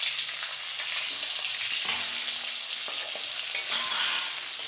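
Potato pieces sizzling as they fry in hot oil in a kadai, with a spatula stirring and scraping them around the pan.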